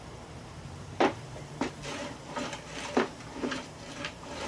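Irregular wooden knocks and clunks as a loose wooden board is pressed down and stood on across the base frame of a homemade wooden cart.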